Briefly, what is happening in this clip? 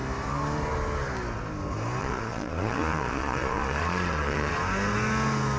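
Snowmobile engine revving up and down under varying throttle while riding through deep powder snow.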